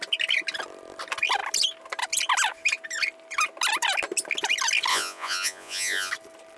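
A metal mesh colander, used as a sifter, is shaken and rubbed against the rim of a stainless steel mixing bowl to sift almond flour and powdered sugar. It makes scratchy metal-on-metal squeaks and rattles in irregular bursts, with short pauses.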